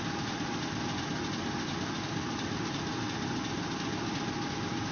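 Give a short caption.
Offset printing presses running.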